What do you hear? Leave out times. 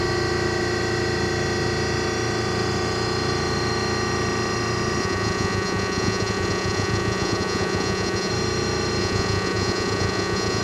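Klaus Multiparking G63 car stacker's electro-hydraulic drive running steadily as it lifts both parking platforms, a constant motor-and-pump hum with several fixed tones.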